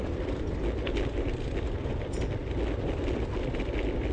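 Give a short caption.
Gravel bike rolling along a dirt and gravel track: a steady, loud rumble of wind buffeting the microphone mixed with the tyres crunching over gravel.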